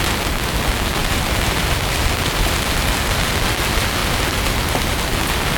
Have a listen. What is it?
Soundscapes > Nature
24h ambiance pt-04 - 2025 04 16 03h00 - 06H00 Gergueil Greenhouse
April, weather, raining, Rural, green-house, windless, early-morning, country-side, MS, rain-shower, Zoom-H2N, Night, over-night, H2N, Gergueil, Bourgogne-Franche-Comte, 2025, plastic, France, field-recording, Mid-side, 21410, rain, Cote-dor